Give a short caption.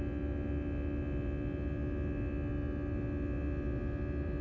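Steady low rumble and rush of an Airbus A320-family airliner's cabin in flight, engine and airflow noise heard from a window seat during the descent.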